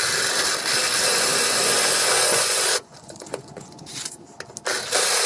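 DeWalt 20V cordless drill running a twist bit into the metal table saw top, enlarging a pilot hole for a 1/2-13 tap. It drills steadily, stops for about two seconds a little past halfway, then starts again.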